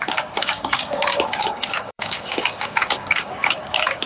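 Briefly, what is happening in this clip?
Scattered hand clapping from a few people.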